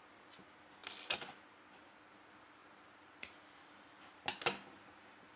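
Sharp small clicks of metal scissors and a yarn needle being handled on a wooden tabletop: a quick cluster about a second in, a single click partway through, and two close clicks near the end.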